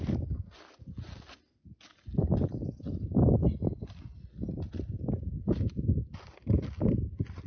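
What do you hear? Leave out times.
Work boots crunching on gravel in irregular steps, with stones being picked up and set down against other rocks, giving short knocks.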